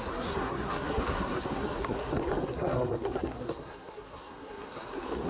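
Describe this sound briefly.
Outdoor background noise.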